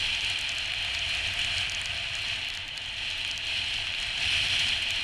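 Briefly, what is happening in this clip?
Skis sliding over snow: a steady scraping hiss that swells and eases.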